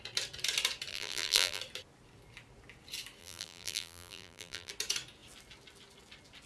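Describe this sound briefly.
Stainless steel mesh sieve shaken and tapped to sift flour, baking powder and tea leaves, giving short rattling, scraping bursts in two spells, the first the loudest.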